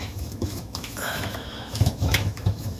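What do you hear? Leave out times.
Irregular clicks, taps and rubbing from a new rubber door gasket being pressed by hand into the channel around a Bosch dishwasher's door opening.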